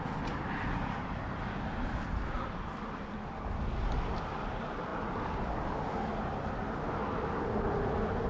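Steady road traffic noise on a highway bridge, with a low rumble throughout; a steadier hum comes in about two-thirds of the way through.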